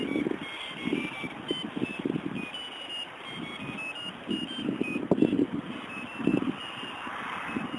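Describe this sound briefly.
Irregular rustling and knocks from movement and handling in dense brambles, with a scattered run of short, high, thin notes at changing pitches in the background.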